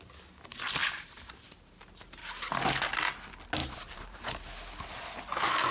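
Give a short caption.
Small objects handled on a desk: scattered clicks and taps, with several longer bursts of crinkling from a shiny plastic pouch being handled.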